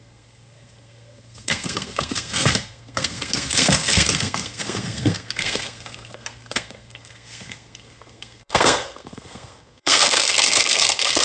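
Paper and cardboard ice-cream packaging rustling and crinkling as boxes are handled, in irregular bursts. Near the end comes a long, dense crinkle as a paper wrapper is torn open.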